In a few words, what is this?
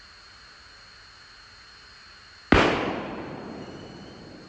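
bang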